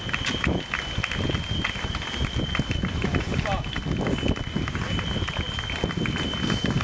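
Footsteps of a passing pack of marathon runners slapping on an asphalt street, many quick, overlapping steps with no break. A steady high-pitched tone runs underneath.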